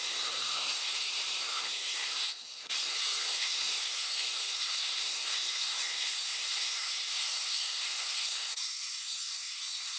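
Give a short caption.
Electric angle grinder with a sanding disc running against the edge of a granite slab, a steady high whine and hiss.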